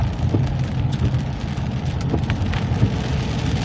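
Car driving on a rain-soaked road, heard from inside the cabin: a steady low rumble of engine and tyres on wet tarmac, with scattered ticks of rain hitting the car.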